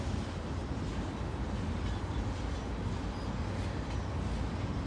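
Freight cars of a long CSX train rolling across a steel truss railroad bridge overhead: a steady low rumble with a few faint clicks.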